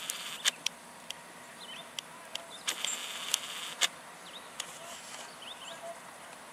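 Camera handling noise: a series of sharp clicks against faint outdoor background, with a few faint bird chirps. A steady high-pitched hum cuts off about half a second in.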